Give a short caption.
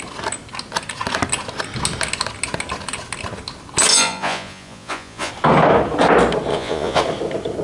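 Hand tools working on a motorcycle's engine: a socket ratchet clicking in short runs, and metal tools and parts clinking and knocking.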